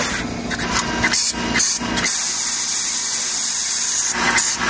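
SMT assembly machinery with a stacked tube feeder running, a mechanical noise with a steady high hiss for about two seconds in the middle and a burst of broader machine noise near the end.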